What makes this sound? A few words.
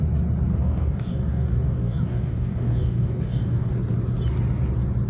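outdoor ambience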